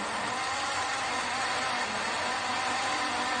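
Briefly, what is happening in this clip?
Magnevane M15 Swordfish pneumatic chainsaw running on 2.5 bar of air and cutting through a log.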